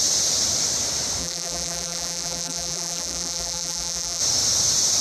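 Steady, high-pitched drone of insects, with a faint low rumble underneath.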